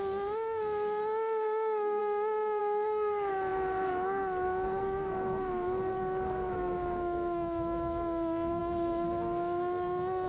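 Brushless motors and propellers of a DRQ250 mini quadcopter whining steadily in flight, heard from its onboard camera. The pitch shifts a little with the throttle.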